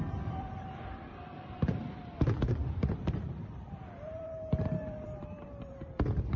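Aerial fireworks display going off: about ten sharp bangs at irregular intervals, bunched around two and a half seconds in, over a steady crackle and rumble.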